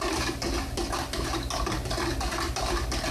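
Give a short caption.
A spoon stirring lemonade in a pitcher, a rapid, steady run of small ticks and scrapes against the bottom: sugar not yet dissolved is still being stirred in until it can no longer be heard.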